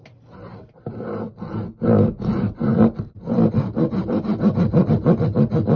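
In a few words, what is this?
power drill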